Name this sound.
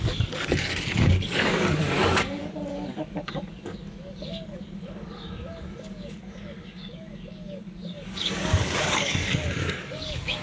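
chicken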